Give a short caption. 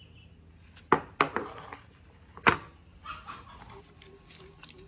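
Aluminium foil crinkling as hands handle it and press it onto a plastic part, with a few sharp clicks and knocks.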